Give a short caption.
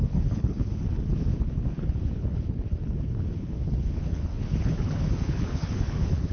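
Wind buffeting a side-mounted microphone over the tyre and road noise of a Dacia Duster 1.5 dCi 4x4 driving on a gravel track.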